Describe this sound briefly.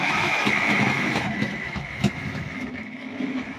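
Vintage model railway tank locomotive running on the track, its small electric motor and wheels whirring and getting gradually quieter as it pulls away into a siding.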